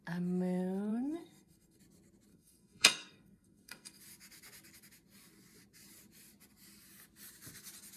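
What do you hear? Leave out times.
Wax crayon rubbed back and forth across paper, colouring in a large area.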